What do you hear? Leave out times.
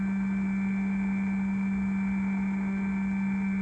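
Bixler v1.1 model plane's electric motor and pusher propeller running at a steady throttle, a constant hum with no change in pitch, heard from the camera on the plane with wind rush underneath.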